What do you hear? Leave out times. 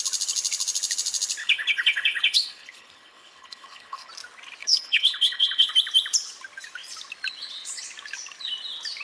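Common nightingale singing: a string of varied phrases, each a fast run of repeated notes or trills, with short pauses between phrases.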